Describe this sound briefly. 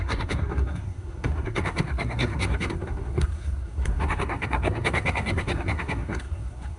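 A coin scraping the latex coating off a paper scratch-off lottery ticket: faint, quick back-and-forth scratching strokes in several runs.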